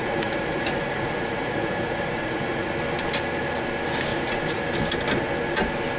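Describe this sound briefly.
A steady machine-like hum with faint constant tones.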